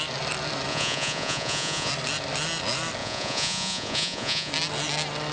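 Several 1/5-scale RC cars' small two-stroke petrol engines running together, idling steadily while their throttles are blipped again and again, each blip a quick rise and fall in pitch.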